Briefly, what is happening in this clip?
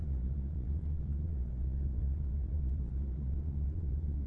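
Steady low rumble inside an airliner cabin as the plane rolls along the runway after touchdown.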